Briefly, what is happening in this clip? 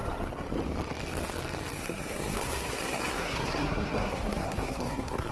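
Honda CBR150R's single-cylinder engine revving as the motorcycle accelerates, under heavy wind noise on the microphone that grows as speed builds.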